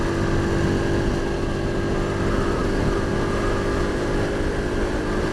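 SYM VF3i 185 scooter engine running steadily at cruising speed, mixed with wind and road noise.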